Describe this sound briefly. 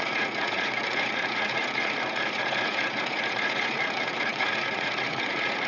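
Small Hog Stirling hot-air engine running steadily and belt-driving a tin toy carousel: an even, rapid mechanical ticking and whirring.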